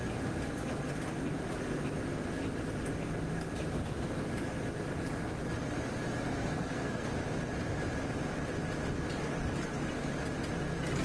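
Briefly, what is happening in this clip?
Interior of a Volvo B8RLE bus under way: its rear-mounted six-cylinder diesel engine and drivetrain running with road noise, the engine pitch rising and falling with the driving. A thin steady high whine runs throughout.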